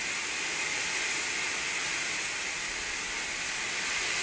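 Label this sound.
wind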